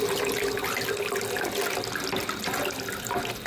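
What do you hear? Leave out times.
Water running from a tap and splashing over a phone held in a plastic basin of water, with small splashes as it is rinsed.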